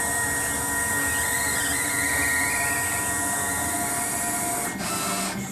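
Techsoft TS-30 CNC router's stepper motors moving the cutter head into its set position: a steady machine whine of several fixed tones, with a brief rush of noise about five seconds in, after which the machine falls quieter.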